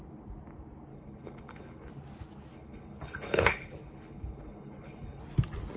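Pages of a picture book being turned by hand: soft paper rustling, a louder swish of the page about three seconds in, and a short tap near the end as the page settles.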